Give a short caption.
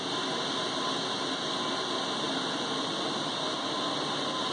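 Teknoway T100 direct warping machine running, winding a sheet of yarn onto its beam: a steady mechanical hiss with a faint high whine, unchanging in level.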